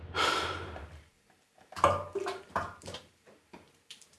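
A brief rushing whoosh, then a few short soft squishes and clicks of hands squeezing and pitting sticky dates over a container, fading to faint sparse ticks.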